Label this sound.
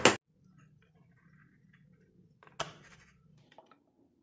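wood paneling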